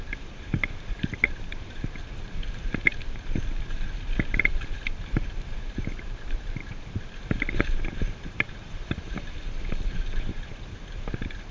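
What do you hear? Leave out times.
Bicycle rolling along a forest track, heard from a handlebar-mounted action camera: a steady low rumble of tyres and vibration, with frequent clicks and rattles from bumps in the path.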